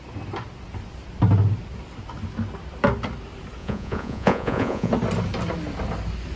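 Plastic bucket knocking and scraping on a tiled floor as a German Shepherd noses it and carries it by the rim: irregular knocks, the loudest about one and a half, three, and four and a half seconds in.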